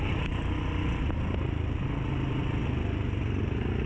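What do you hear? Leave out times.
ATV engine running steadily under way on a dirt trail.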